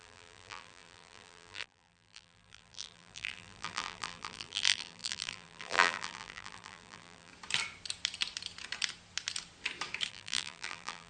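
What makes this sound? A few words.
spline roller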